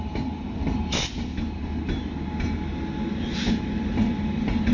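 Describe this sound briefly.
Electric passenger train passing close by: a rumble that builds as the locomotive nears.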